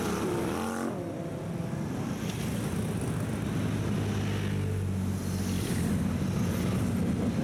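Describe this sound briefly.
Engines of many motorcycles, cruisers and sport bikes, running together as a long column rides past, a steady dense drone of overlapping exhausts with no break.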